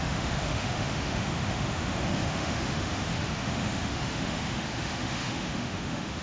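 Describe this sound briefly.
Heavy ocean surf breaking and churning into whitewater against a rocky shore.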